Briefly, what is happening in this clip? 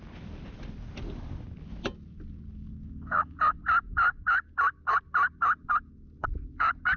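Turkey calling.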